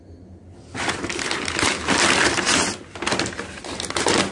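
Brown paper delivery bag crinkling and rustling as it is handled and opened to take out a shoebox, starting about a second in, with a short lull near the middle.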